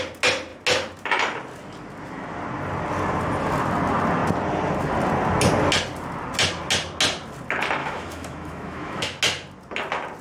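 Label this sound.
basket weaving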